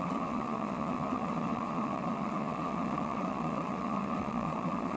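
Steady background noise: an even hiss with no distinct events.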